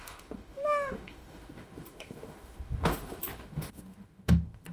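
A cat's single short meow about a second in, among handling knocks and rustles, with a loud thump near the end.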